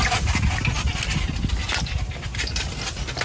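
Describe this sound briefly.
Scattered light drips, splashes and taps of water, over a steady low rumble.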